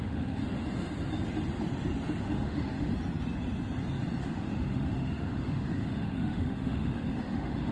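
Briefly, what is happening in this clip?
Intermodal freight train cars rolling past, their steel wheels running steadily on the rails.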